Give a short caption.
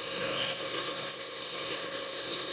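A pressure washer's engine running steadily.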